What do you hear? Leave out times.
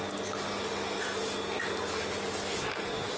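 Indoor room tone: a faint steady hum with scattered knocks and clicks.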